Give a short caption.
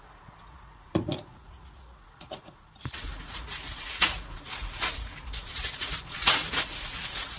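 Hands handling things on a shelf.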